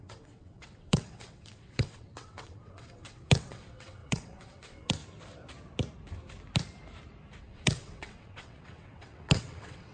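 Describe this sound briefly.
Soccer ball being juggled.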